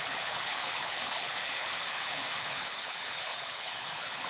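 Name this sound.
train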